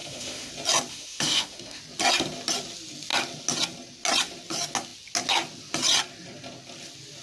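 Spatula stirring and scraping boiled baby potatoes around a kadai, with short irregular scrapes roughly two a second over a faint sizzle of oil, as the potatoes roast with chilli and turmeric powder on a low flame.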